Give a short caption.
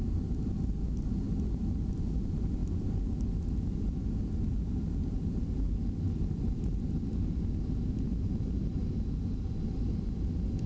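Steady low rumble inside the cabin of a Boeing 737-400 rolling out on a wet runway after touchdown, its engines and wheels running together without a rise or fall in level.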